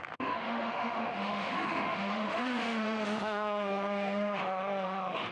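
Rally car engine running hard as the car takes a tight tarmac corner, its note rising and dipping. Sudden cut in the sound about half a second in.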